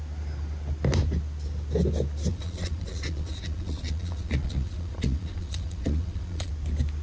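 Plastic screw cap put on a small plastic bottle and twisted shut. There is a sharp click just under a second in, then faint scattered ticks and scrapes from the cap and threads.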